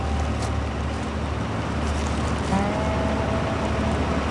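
Distant din of a huge flock of geese calling, an even wash of sound, over the steady low hum of an idling pickup truck engine.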